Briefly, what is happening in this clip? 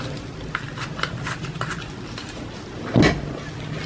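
Screwdriver taking the screws out of a 3.5-inch hard drive and the drive being handled in its plastic mounting bracket: scattered light metal clicks and plastic knocks.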